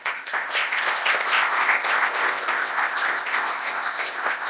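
Audience of students applauding: dense hand-clapping that starts abruptly, swells over the first second and tapers off near the end.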